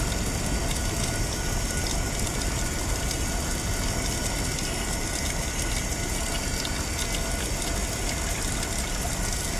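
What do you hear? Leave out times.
Underwater ambience picked up by a camera in its housing: a steady rushing hiss of water with many faint scattered crackles.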